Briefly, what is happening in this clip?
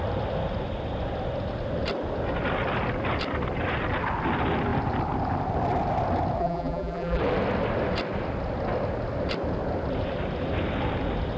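Storm wind blowing loudly in long gusts whose pitch slowly rises and falls, over a steady rushing noise, with a few brief sharp clicks.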